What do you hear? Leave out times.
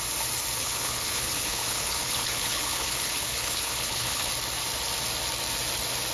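King oyster mushroom slices sizzling in hot oil in a frying pan.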